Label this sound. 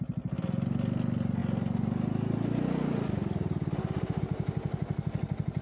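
engine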